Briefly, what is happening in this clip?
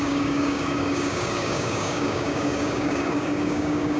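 Running noise inside an MTR M-Train subway car in motion: a steady rumble and rattle of the train.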